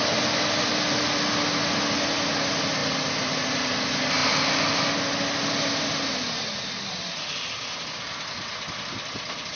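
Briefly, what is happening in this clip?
Diesel engine of a Zoomlion QY50 50-tonne truck crane running, its pitch rising and falling a few times as it is revved.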